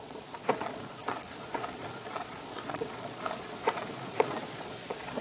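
Light, irregular clicks and knocks from a wooden horn gramophone being handled as a record is set on it and the crank is reached for, a few per second. Short high squeaks run through most of it.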